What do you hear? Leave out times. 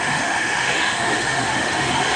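Escorts EC5250 single-drum road roller's diesel engine running close by, steady, with some rattling.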